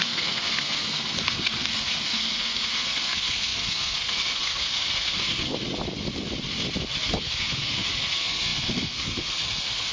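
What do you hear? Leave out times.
Double-headed 7¼-inch gauge miniature steam locomotives pulling away, with a steady hiss of steam and quick exhaust chuffs, as the loaded passenger cars run past over the rails.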